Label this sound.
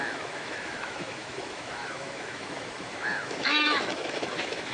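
animal call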